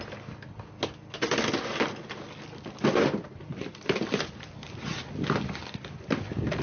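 A cardboard shipping box being torn open by hand, its flaps and tape ripping and crunching, with plastic packaging crinkling, in irregular bursts and clicks.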